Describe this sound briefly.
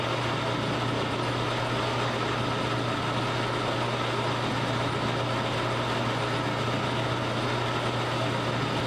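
Metal lathe running at a steady speed with a constant low hum as its parting tool cuts off a bolt held in the chuck.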